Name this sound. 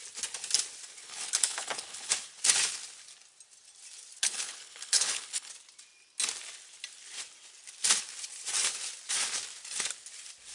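dry leaves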